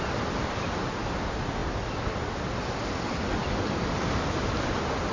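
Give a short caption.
Steady rushing outdoor noise with small birds chirping in scattered bursts.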